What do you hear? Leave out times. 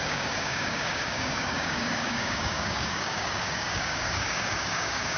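Steady splashing hiss of a garden water fountain, its jets falling into the basin.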